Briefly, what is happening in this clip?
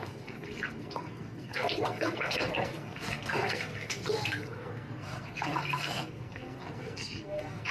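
An otter splashing and paddling in shallow water: irregular splashes and sloshes, one after another.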